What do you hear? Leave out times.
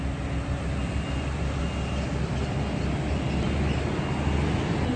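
Case CX220C crawler excavator's diesel engine running under load as the machine drives down off a lowbed trailer, with knocks and clanks from the steel tracks and undercarriage.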